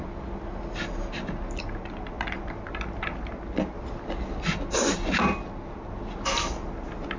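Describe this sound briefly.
Close-up chewing and wet mouth smacks from someone eating rice and soibum eromba by hand, with scattered short clicks.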